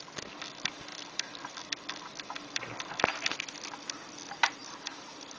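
Handling noise from a box video camera and its C-mount adapter being turned in the hands: scattered light clicks and taps, with two sharper clicks about three seconds and nearly five seconds in, over a faint steady hum.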